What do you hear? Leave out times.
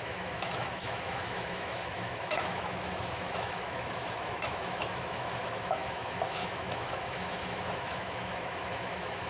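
Mustard and cumin seeds sizzling in hot oil in a pan, with scattered sharp pops as the seeds splutter: the sign that the oil tempering is ready.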